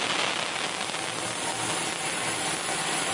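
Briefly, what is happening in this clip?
Robot-mounted fiber laser cutting head cutting through a pressed steel motorcycle part: a steady rushing hiss of the cut and its gas jet, throwing sparks, with machine noise behind it.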